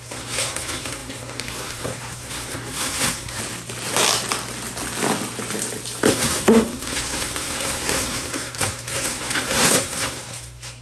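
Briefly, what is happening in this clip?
Plastic shipping mailer bags being handled and crinkled, a dense irregular rustling and crackling with many sharp crackles.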